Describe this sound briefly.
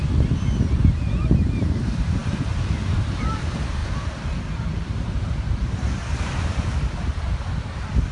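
Sea waves washing onto a shingle beach, under wind buffeting the microphone with a steady, gusting rumble.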